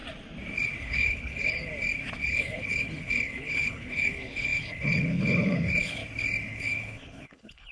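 A cricket chirping in a steady, even rhythm, a little over two chirps a second, stopping about a second before the end; a faint low rumble rises and falls around four and a half to five and a half seconds in.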